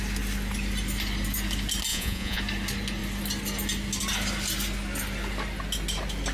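Steady low hum inside an air-conditioned sleeper train coach standing at a station, with scattered light clinks and clicks.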